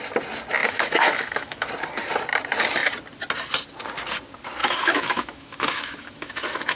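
Cardboard toy box and its plastic insert being handled and pulled apart: faint, irregular rustling, scraping and light clicks as a small figure is worked out of the packaging.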